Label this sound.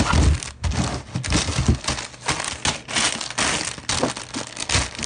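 plastic bag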